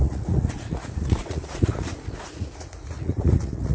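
Horse in working trot on a soft arena surface: regular hoofbeats, loudest as it passes close by and fading a little as it moves away.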